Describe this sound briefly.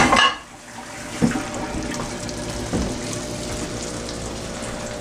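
Kitchen clatter.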